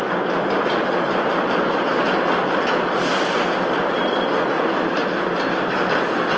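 Semi-automatic grain weigh-filling machine running with a steady, dense mechanical rattle as grain is fed down its chute into a bag held at the spout. A short hiss breaks in about three and a half seconds in.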